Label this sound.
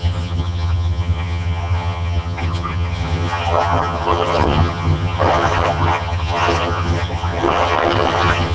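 water splashing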